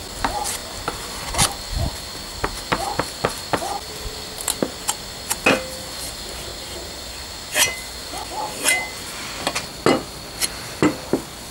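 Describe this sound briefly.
A metal spatula spreads white filler over the painted tank of a vintage blow torch, making faint scattered scrapes and taps.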